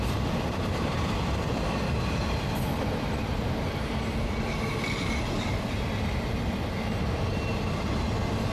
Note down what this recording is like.
Castlewood State Park. Recording from about 60 feet (18 meters) away of two freight trains crossing bridge over road. A train first passes from West to East followed almost immediately by one going the other direction.